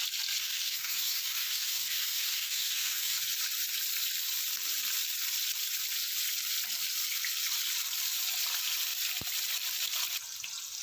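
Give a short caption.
Stuffed bitter gourds frying in hot ghee in a wok, a steady loud sizzle.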